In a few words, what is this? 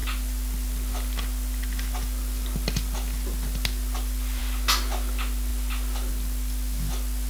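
small parts handling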